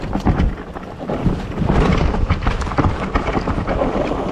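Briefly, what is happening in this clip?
Mountain bike descending a dirt singletrack: tyres rolling and crunching over earth and dry leaves, the bike clattering with many small knocks over bumps, and a low rumble of wind on the microphone.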